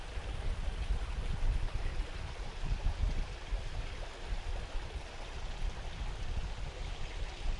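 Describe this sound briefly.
Small waterfall spout trickling into a garden koi pond, with strong wind gusting against the microphone as an uneven low rumble.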